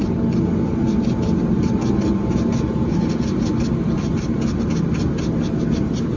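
Fine watercolor brush stroking and dabbing on paper: faint, quick scratchy ticks, several a second, over a steady low hum.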